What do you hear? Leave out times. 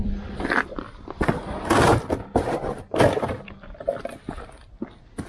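Plastic spreader scraping body filler onto the sheet metal of a car's lower quarter panel in short, irregular strokes.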